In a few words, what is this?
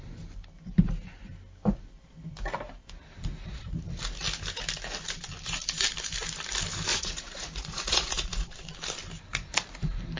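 card pack wrapper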